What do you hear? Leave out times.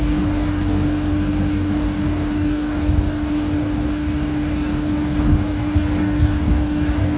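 Canal tour boat's motor running at low speed as the boat moves through a lock: a steady hum over a low rumble.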